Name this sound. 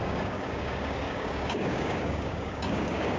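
tow truck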